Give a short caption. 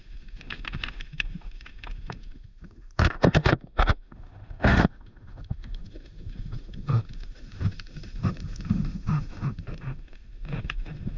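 Underwater water noise picked up by an action camera in its waterproof housing: muffled gurgling and sloshing.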